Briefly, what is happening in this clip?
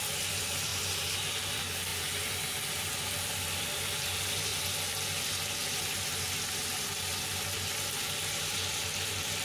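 Pork belly slices sizzling steadily in a frying pan over low heat, the frying noise easing slowly as chopped cabbage is spread over the meat.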